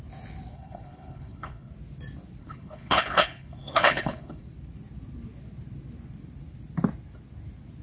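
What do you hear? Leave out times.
Stone pestle pounding boiled jengkol beans in a black stone mortar (ulekan and cobek).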